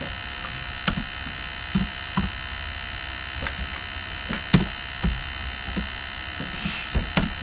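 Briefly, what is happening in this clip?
Steady electrical mains hum with a constant high whine in the recording. Sparse, irregular keyboard clicks run through it as a few characters are typed.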